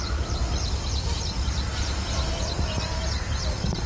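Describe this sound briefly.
Rural outdoor ambience: small birds chirping in short, repeated high notes.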